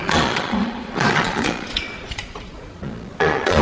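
A key turned in a door lock, with several sharp metallic clicks, then the door knob pulled and the locked door knocking against its bolt, the loudest knocks near the end.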